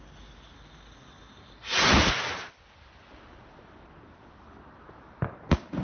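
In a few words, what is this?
firework rocket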